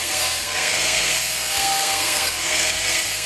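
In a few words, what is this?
angle grinder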